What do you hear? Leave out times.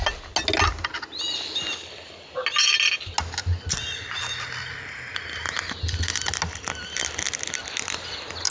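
Clinks and knocks of camp cooking gear being handled.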